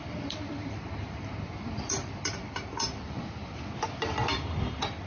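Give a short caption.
Metal knitting needles clicking and tapping against each other as stitches are knitted by hand.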